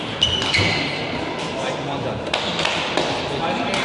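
Sports-hall badminton sounds: two short shoe squeaks on the court floor early on, then three sharp racket-on-shuttle clicks in quick succession in the second half, over indistinct background voices echoing in the hall.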